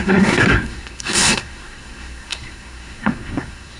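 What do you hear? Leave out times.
A few short bursts of cloth rustling and light knocks as a teapot and a terry towel are handled on a kitchen counter.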